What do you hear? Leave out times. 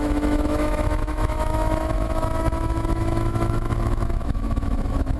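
Nissan 350Z race car's V6 engine heard from inside the cabin, pulling hard on track with its pitch climbing as the car accelerates.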